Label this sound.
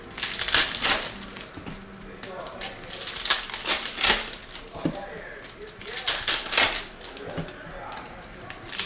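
trading cards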